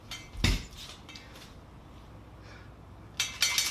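Metallic clicks and clinks as the axle nuts are taken off a fixed-gear bike's rear hub, with a heavier knock about half a second in and a cluster of ringing metal clinks near the end.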